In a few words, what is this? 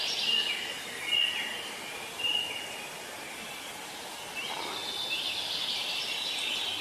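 songbird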